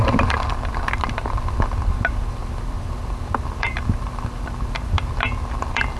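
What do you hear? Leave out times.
Hurricane wind buffeting the microphone as a steady low rumble, with raindrops striking the camera as scattered sharp ticks. The ticks come louder and more often in the later part.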